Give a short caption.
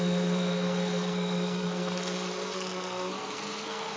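Bissell compact upright vacuum cleaner running steadily as it is pushed back and forth over a thick shag rug.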